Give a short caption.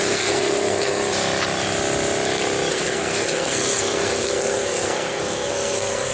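Battery-powered backpack sprayer's pump motor running with a steady hum, with the hiss of the nozzle spraying a fine mist of fungicide.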